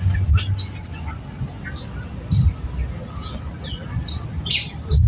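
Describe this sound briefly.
Small birds chirping in short, scattered calls over a steady high insect drone.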